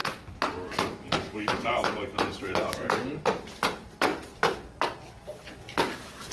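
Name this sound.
hammer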